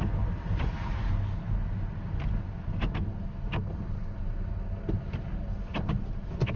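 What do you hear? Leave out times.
Car driving on wet streets, heard from inside the cabin: a steady low road-and-engine rumble with scattered sharp clicks and knocks.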